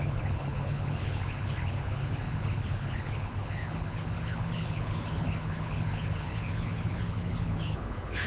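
Background ambience of small birds chirping and tweeting on and off, over a steady low hum that stops shortly before the end.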